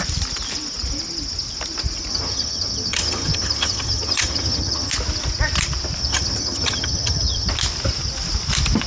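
Steady high-pitched insect drone, with sharp clicks or knocks at uneven intervals, roughly one a second, from about three seconds in.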